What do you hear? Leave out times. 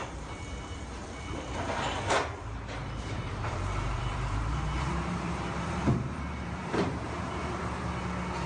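A vehicle engine running steadily.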